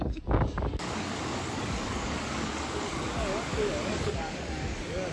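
Wind buffeting the microphone in gusts, then from about a second in, a rocky stream cascading over small falls with a steady rush of water.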